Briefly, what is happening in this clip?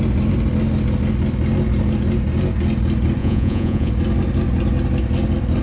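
Suzuki GSX1300R Hayabusa's inline-four engine idling steadily, loud and even with no revving.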